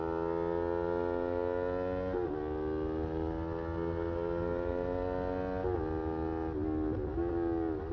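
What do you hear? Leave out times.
Yamaha R3's 321 cc parallel-twin engine through an Arrow aftermarket exhaust, under way on the road. Its note climbs slowly and is broken by several short dips in pitch.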